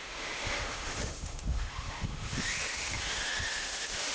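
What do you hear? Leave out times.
Team Associated Rival electric RC monster truck, with a brushless motor on 6S, driving hard on gravel. The motor and drivetrain give a whine that rises and falls in pitch with the throttle, over the crunch and spray of gravel under the tyres.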